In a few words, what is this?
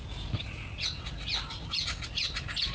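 pen writing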